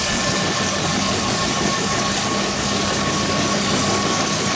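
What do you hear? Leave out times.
Bell UH-1H Huey helicopter running loud and steady: the rotor's heavy wash of noise with the high, constant whine of its Lycoming T53 turboshaft engine over it.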